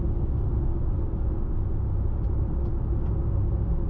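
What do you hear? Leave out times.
Steady low rumble of tyre and engine noise inside a vehicle cruising at highway speed on the interstate.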